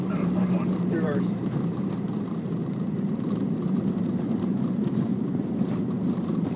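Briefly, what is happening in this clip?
Boeing 717 cockpit noise on the landing rollout.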